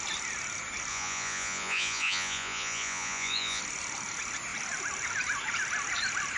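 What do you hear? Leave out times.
Chorus of chirping animals.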